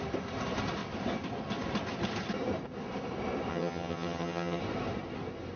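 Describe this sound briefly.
Old-style electric tram running along its tracks: a steady rumble with scattered wheel-and-rail clicks.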